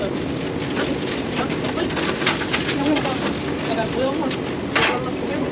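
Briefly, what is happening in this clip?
Fast-food restaurant kitchen noise: a steady hum with scattered clatter and indistinct staff voices.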